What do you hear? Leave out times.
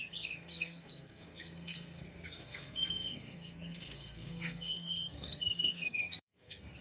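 Caged brown-chested jungle flycatcher (SRDC) singing non-stop: a fast, varied run of high whistled notes and trills.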